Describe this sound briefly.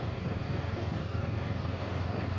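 Honda CB500X parallel-twin engine running steadily while the motorcycle is ridden, a low hum under a steady rushing noise.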